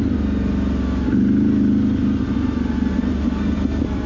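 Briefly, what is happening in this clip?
ATV engine running steadily under way, its pitch shifting a little with throttle.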